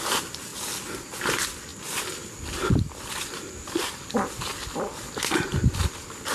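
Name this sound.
parakeet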